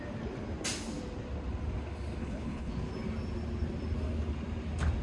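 Steady low rumble of city street traffic, with a short hiss about a second in and a brief click near the end.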